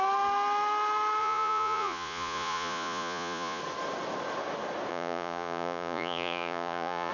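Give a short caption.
Zip line trolley pulleys running along the steel cable during a ride: a steady high whine over a continuous rush of noise.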